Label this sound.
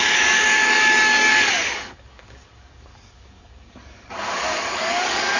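power tool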